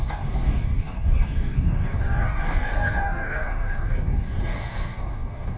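A bird calling: a few short chirps, then one drawn-out call about two and a half seconds in that lasts about a second and a half, over a low wind rumble on the microphone.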